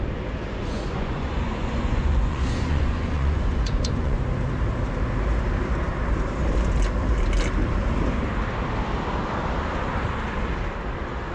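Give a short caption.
City street traffic heard from a moving bicycle, a steady mix of passing cars and road noise, with low wind rumble on the microphone.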